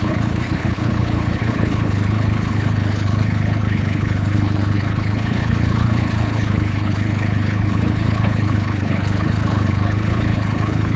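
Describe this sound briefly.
Benelli TNT 300 parallel-twin motorcycle engine running steadily while riding a dirt track.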